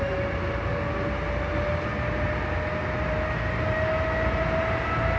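Sanyo Electric Railway train running, heard inside the leading car: steady wheel-on-rail rumble with an electric motor whine slowly rising in pitch as the train gains speed.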